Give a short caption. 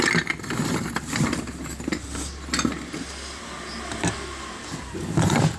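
Small unglazed clay cups clinking and knocking against one another as they are handled and shifted in a box, in many short irregular clicks.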